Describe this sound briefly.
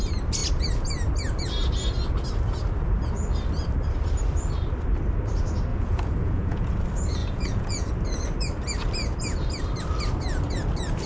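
Small songbirds chirping and calling: many short high chirps and a few quick runs of notes, over a steady low rumble.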